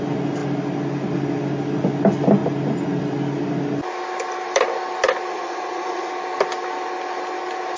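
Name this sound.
boards and clamps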